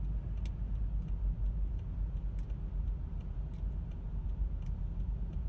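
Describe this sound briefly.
Car engine idling, heard inside the cabin as a steady low rumble, with the turn indicator ticking at an even pace for a right turn.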